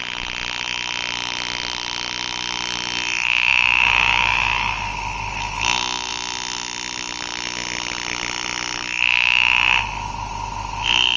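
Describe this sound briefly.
Flat graver cutting petals into a silver-overlaid copper rivet.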